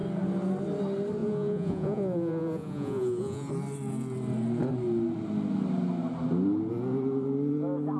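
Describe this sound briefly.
Autocross racing car engine revving hard, its pitch climbing and falling back again many times as the car accelerates and slows around the dirt track.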